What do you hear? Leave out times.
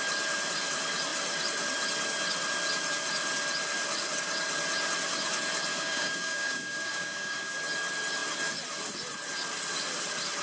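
Kaman K-MAX intermeshing-rotor helicopter running on the ground with its rotors turning: its turboshaft engine gives a steady high whine over a continuous rushing noise from the rotors.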